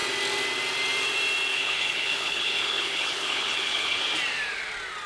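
Sliding-table masonry saw running and cutting a manufactured-stone siding piece, with a steady high whine. About four and a half seconds in, the blade is released and the motor winds down, its whine falling in pitch.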